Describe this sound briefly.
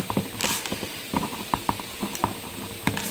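Pen writing on paper: faint scratching and small ticks from the pen strokes, with a couple of slightly louder scratches.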